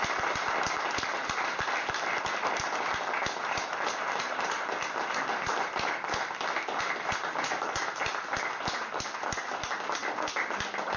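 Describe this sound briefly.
Audience applause.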